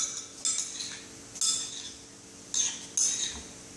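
A metal utensil clinking against a glass bowl while stirring salsa, about five sharp, ringing clinks at uneven intervals.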